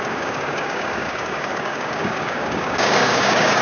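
Ford Jubilee tractor's engine running steadily. It turns suddenly louder and harsher about three seconds in, as the sound jumps to right at the engine.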